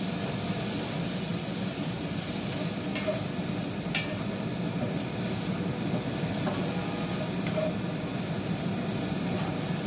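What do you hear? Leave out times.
Broccoli sizzling in a hot pan.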